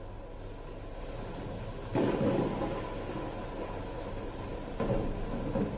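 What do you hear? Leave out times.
An MP3 track playing through the Trinity PA-75X keyboard's built-in speakers: a rumbling, noisy passage that swells in.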